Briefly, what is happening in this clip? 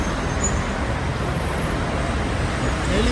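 City street traffic.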